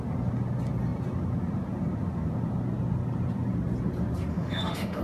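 Steady low hum of a hydraulic elevator, heard from inside the car while it runs.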